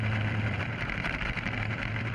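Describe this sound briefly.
Motorcycle engine running steadily at road speed, with wind noise over the microphone.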